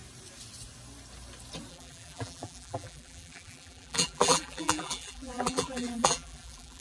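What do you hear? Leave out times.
Sliced onions in oil in a nonstick frying pan, a low steady sizzle.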